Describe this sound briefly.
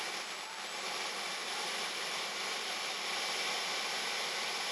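JetCat 160SE model jet turbine running steadily in flight, with the rush of air over the airframe, heard from a mini camera in the model jet's cockpit.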